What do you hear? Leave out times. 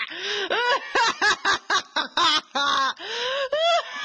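Wordless human voices in rapid, loud bursts: gasping, wailing and laugh-like cries whose pitch swoops up and down.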